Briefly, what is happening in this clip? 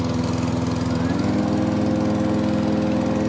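Stihl walk-behind rotary lawn mower running steadily.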